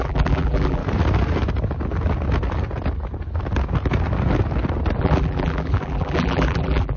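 Wind buffeting a phone's microphone in a moving car: a loud, noisy rush with heavy low rumble and irregular crackles, cutting off suddenly near the end.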